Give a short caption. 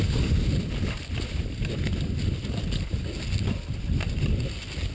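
Mountain bike ridden fast down leaf-covered dirt singletrack, heard from a camera on the bike: wind buffeting the microphone, tyre and frame rumble, and scattered short knocks and rattles.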